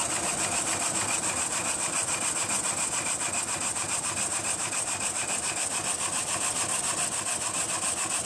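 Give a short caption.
A horizontal frame saw, a single-blade log saw set up in 1947, cutting through a log on its carriage: a steady, continuous sawing sound without breaks.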